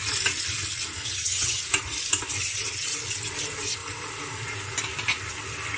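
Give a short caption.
Cold water running from a kitchen tap onto chopped mushrooms in a stainless-steel colander in a metal sink, a steady rush. A hand stirs the mushrooms under the stream, with small clicks and knocks of the pieces throughout.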